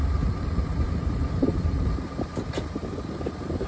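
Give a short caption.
Wind rumbling on the microphone over the steady hum of a fishing boat's engine at sea, starting abruptly at a cut.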